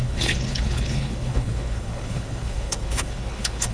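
Steady low hum of an idling vehicle heard inside a Jeep Wrangler's cabin, with soft slurping sips from a drink can in the first second and a few small lip-smacking clicks near the end.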